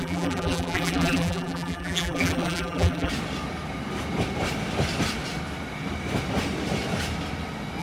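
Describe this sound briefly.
Freight train of bogie tank wagons rolling past, its wheels clicking and clattering over rail joints in a continuous run of clicks over a steady rumble, with occasional faint wheel squeal.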